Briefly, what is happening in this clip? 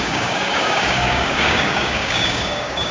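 Forklift engines running, with a few sharp metal clanks.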